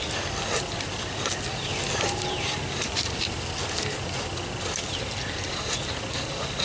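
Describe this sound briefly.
Knife blade shaving thin curls off a wooden stick to make a feather stick: a string of short, irregular scrapes and ticks.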